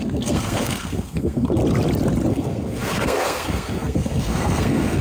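Small lake waves lapping and washing over a pebble shore, with wind buffeting the microphone in a low, uneven rumble. A wave washes in with a brighter hiss about two and a half seconds in.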